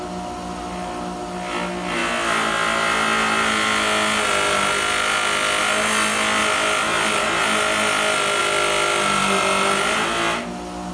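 Pedestal buffer's motor running with a steady hum, its cloth buffing wheel spinning. From about a second in until near the end, a Mazda 13B eccentric shaft is held against the wheel for polishing, adding a loud, even hiss with a steady high tone that stops when the shaft is taken away.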